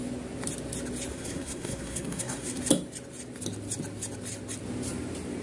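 A bristle paintbrush scrubbing dust off a stand fan motor's gear housing: a run of short, quick scratchy brush strokes, with one sharper knock about three seconds in.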